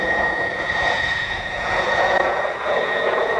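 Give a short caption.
Jet noise from a twin-engine Sukhoi Su-37 fighter flying display manoeuvres: a broad rushing roar that swells and eases several times, with a steady high whine over it.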